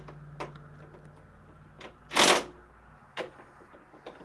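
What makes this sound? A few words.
impact wrench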